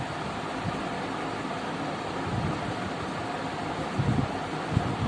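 Steady background hiss of room noise, with a few faint low bumps in the second half.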